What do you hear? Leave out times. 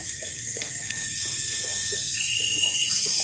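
Wetland ambience.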